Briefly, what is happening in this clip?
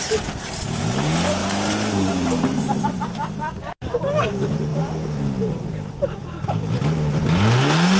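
1990 Ford Escort Pony's four-cylinder engine revving as the car pulls away and drives past.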